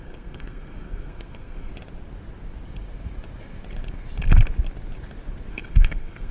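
Climbing barefoot over rock with a body-worn action camera: faint scuffs and small clicks of hands and feet on the stone, and two heavy thumps about a second and a half apart past the middle, as the body or camera knocks against the rock.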